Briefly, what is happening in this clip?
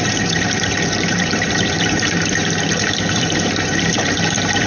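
Aquarium air bubbler: a steady stream of bubbling, trickling water with many small pops, over a faint low hum.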